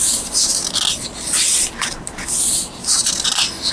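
Pages of a thick photo book being turned and smoothed by hand: a series of faint, soft paper swishes and rustles.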